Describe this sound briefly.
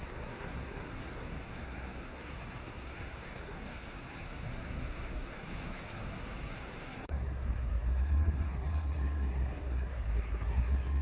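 Outdoor ambience: a steady faint hiss.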